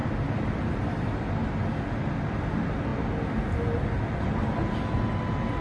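Steady low rumble of city-street ambience with a tram standing at the stop. A faint steady tone comes in about four and a half seconds in.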